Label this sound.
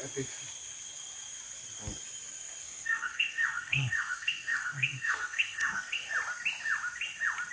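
bird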